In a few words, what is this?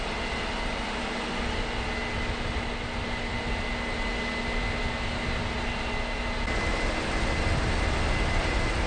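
farm machinery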